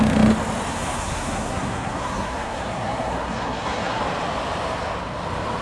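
Jaguar F-Type coupé crossing a cattle grid, its tyres drumming briefly on the steel bars at the start, then the car's engine and tyres running steadily as it drives off.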